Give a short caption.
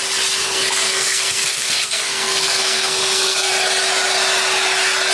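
Bush VCS35B15K0D-70 bagless cylinder vacuum cleaner running, with a steady motor whine over rushing air.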